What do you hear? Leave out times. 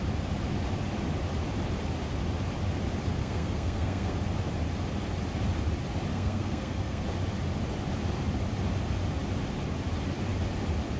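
Mountain-river waterfall crashing into a foaming plunge pool in a narrow rock gorge: a loud, steady rush of falling water that does not change.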